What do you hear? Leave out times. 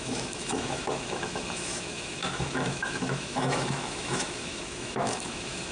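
Light metallic clicks and scrapes of the Norinco 213 pistol's hammer, hammer spring and sear block being pressed into line and held with an alignment drift. The clicks are scattered, with a few louder ones.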